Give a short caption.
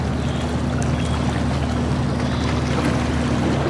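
Tour boat's motor running steadily under way, a constant low hum, with water rushing along the hull.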